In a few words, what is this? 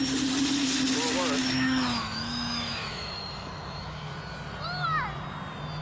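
RC plane motor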